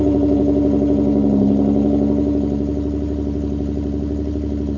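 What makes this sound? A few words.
car exhaust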